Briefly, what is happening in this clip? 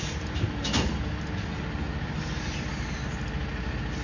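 Pac-Tech Bandit automated side-loader garbage truck at work: its diesel engine runs and revs up, with an air-brake hiss and a series of sharp clanks and bangs as the arm grabs, lifts and dumps the carts.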